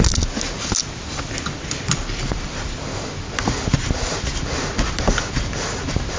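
Handling noise as a gold pocket watch is picked up off paper and held in the fingers: two sharp knocks about half a second and half a second in, then scattered, irregular lighter clicks and taps.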